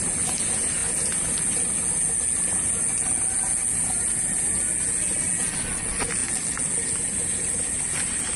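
Outdoor ambience dominated by a steady high-pitched hiss, with a low background rumble and a few faint scattered clicks.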